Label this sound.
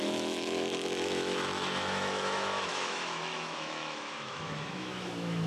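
race car engine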